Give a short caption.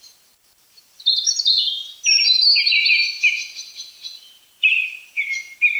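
Birdsong.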